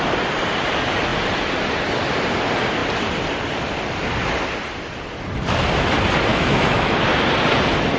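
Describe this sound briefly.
Ocean surf breaking and washing up a sandy beach, with wind on the microphone.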